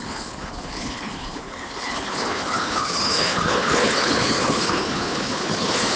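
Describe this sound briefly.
Several electric RC cars racing: motors whining up and down in pitch over the rush of tyres on dirt.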